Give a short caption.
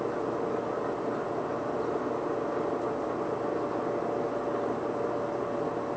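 Air conditioner and fan running together: a steady hum with a constant mid-pitched tone.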